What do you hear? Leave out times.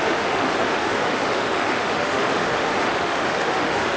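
Water dripping and trickling off a wet, moss-covered rock face: many drops pattering together as a steady wash of noise, with single drops ticking through it.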